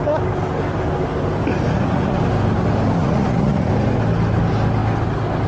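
Tractor engine running steadily as the tractor travels at walking pace, a low even hum.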